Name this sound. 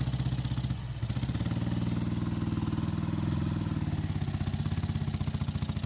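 motorcycle engine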